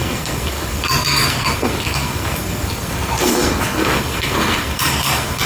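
Spoon clinking and scraping against a cereal bowl as cereal is scooped up, in short clusters of light clicks with one longer, louder sound about halfway.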